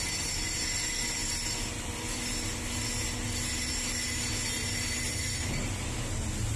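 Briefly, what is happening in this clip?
Gas welding torch flame hissing steadily while aluminium is welded with a hand-fed filler rod.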